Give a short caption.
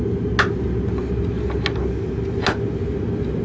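Metal sliding bolt on a wooden door being worked by hand: three sharp metallic clicks, the last the loudest, over a steady low hum.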